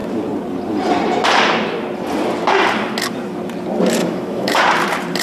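Pitched baseballs smacking into catchers' mitts: three sharp leather pops, roughly one and a half to two seconds apart, each trailing off briefly.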